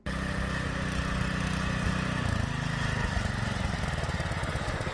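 DuroMax 208cc single-cylinder engine on a lawn-tractor go-kart running steadily as the kart is driven, held back by its stock governor at about 3,600 RPM. The engine note shifts about halfway through.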